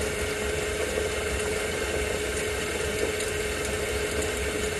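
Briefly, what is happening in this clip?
Homemade glass lathe running steadily, its drive giving a constant whine over a low hum, with the steady hiss of a gas torch flame heating the spinning glass tube.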